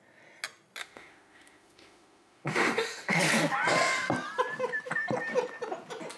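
Several adults coughing and laughing right after downing shots of strong liquor, the burn of the drink setting off the coughs, starting about two and a half seconds in. Before that it is quiet apart from two faint clicks.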